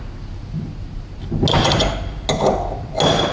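Sharp metal clicks from a spanner turning the forcing screw of a timing chain splitting tool, pressing a pin out of a timing chain link: a few scattered clicks, a short cluster about halfway through, and the loudest click near the end.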